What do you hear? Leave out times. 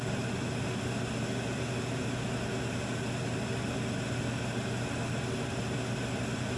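Basement room tone with a furnace running: a steady low hum over an even hiss, unchanging throughout.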